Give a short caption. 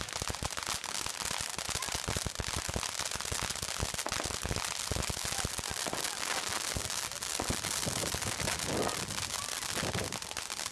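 Ground fireworks and firecrackers going off in a dense, continuous run of rapid crackling and popping.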